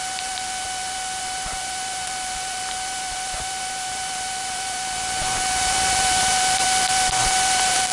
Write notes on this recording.
Looking at the Fountain at plaza level